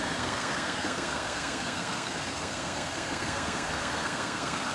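Rain-swollen ravine stream of muddy runoff rushing steadily, a constant even rush of water with no breaks.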